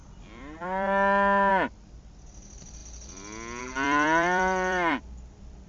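Holstein dairy cow mooing twice: two long calls that rise in pitch, hold, and cut off, the second one longer than the first.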